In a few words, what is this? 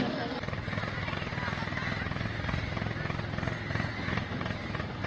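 engine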